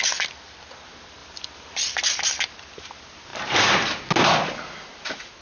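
Hand trigger spray bottle squirting degreaser in quick repeated pumps that stop about half a second in, then another short burst of spraying about two seconds in. Two louder rough handling noises follow around four seconds in, with a few faint clicks near the end.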